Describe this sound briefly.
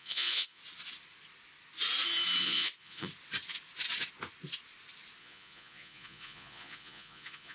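Small steel hinges and metal fittings clinking and rattling as they are handled on wooden boards, with scattered clicks and light knocks.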